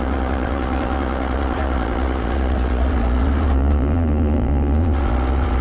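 A vaporetto waterbus's engine running steadily on board, a constant hum with a deep rumble that grows stronger about two and a half seconds in.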